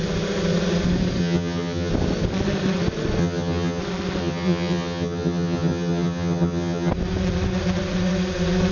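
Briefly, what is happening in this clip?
A homemade quadcopter's electric motors and propellers running in flight, heard from the camera mounted on it.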